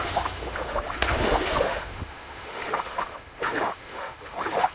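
Shallow water lapping and sloshing at the edge of a rocky shore, with a sharp click a little over a second in. About two seconds in the sound switches to a thinner run of irregular water swishes.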